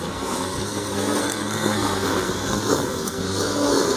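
Petrol string trimmer engine running steadily, swelling slightly at times as it cuts grass.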